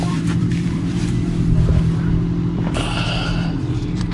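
A plastic infill strip being handled and worked at an aluminium rail, giving a few light clicks and a short rustle about three seconds in, over a steady low hum.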